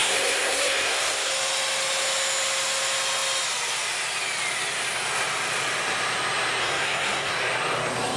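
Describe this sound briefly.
Ridgid shop-vac running steadily with a round-headed power drywall sander hooked to its hose.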